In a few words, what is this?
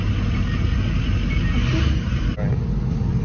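car interior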